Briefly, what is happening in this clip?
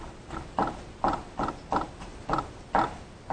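Knife chopping pickles on a cutting board.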